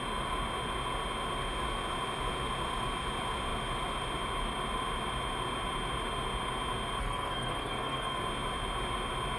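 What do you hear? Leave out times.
Steady flight-deck noise of a C-5 Galaxy transport jet in level flight: a constant rush of airflow and turbofan engine hum, with a steady high whine over it.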